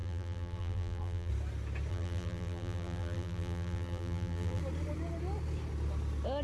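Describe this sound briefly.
A heavy machine's engine running steadily, a low even rumble.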